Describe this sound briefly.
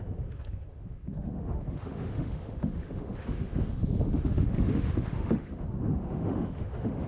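Wind buffeting the microphone and water washing against a canoe's hull as it is paddled across choppy open water.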